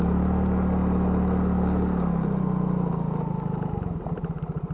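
Small motorcycle engine under throttle on a dirt track, holding steady revs, then eased off about three and a half seconds in and dropping to a slow low-rev beat.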